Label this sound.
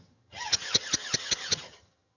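airsoft gun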